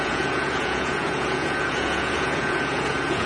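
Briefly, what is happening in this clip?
Diesel engine of a compact four-wheel-drive backhoe loader running steadily under load as it drives and pushes gravel with its front bucket. Its note shifts a few times as it works.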